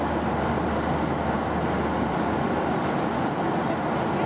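Steady cabin noise of a Boeing 737-800 at cruise, a constant rush of airflow over the fuselage with the drone of its CFM56-7B engines, heard from a window seat. The deepest part of the hum drops away about halfway through.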